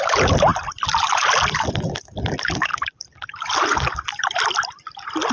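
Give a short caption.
Muddy shallow water sloshing and splashing in irregular bursts, stirred by people wading through it.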